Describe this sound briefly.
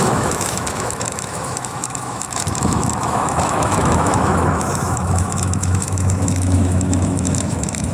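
Riding noise on a bicycle: a continuous rush of rolling and rattling noise with a few slow swells.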